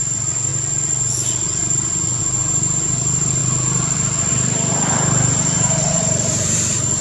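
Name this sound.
traffic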